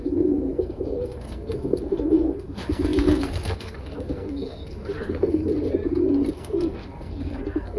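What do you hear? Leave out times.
Domestic racing pigeons cooing, low warbling coos repeating over and over.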